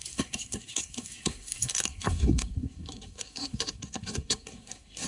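A steel screwdriver prying and scraping at the rotten stacked-leather washers of an old Estwing hatchet handle: a run of sharp clicks, crunches and scratches, loudest about one and a half seconds in. The leather is too far gone to take the pry and crumbles under the blade.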